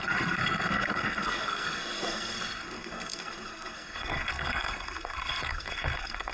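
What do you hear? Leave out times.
A scuba diver breathing underwater through a regulator.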